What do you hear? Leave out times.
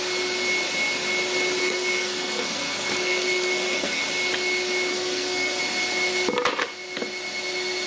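Table saw and dust extractor running with a steady whine.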